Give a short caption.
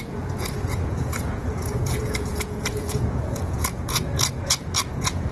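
Knife scraping scales off a raw fish.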